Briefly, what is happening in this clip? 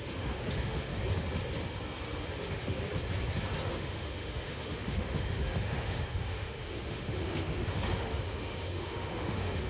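Freight train wagons rolling past on the rails.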